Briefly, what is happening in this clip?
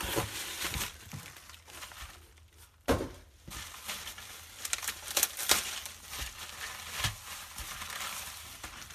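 Clear plastic bags crinkling and rustling as they are handled, with irregular sharp clicks and clatters of small plastic LEGO minifigure parts and plates tipping out onto a table.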